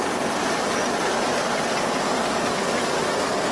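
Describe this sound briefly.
Rice combine harvester running while cutting rice, a steady rushing noise of its engine and threshing machinery.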